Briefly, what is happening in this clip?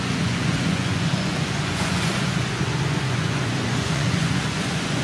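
Steady background noise with a low droning hum underneath, unchanging throughout.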